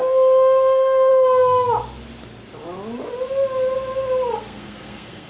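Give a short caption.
Small white dog howling in answer to a siren.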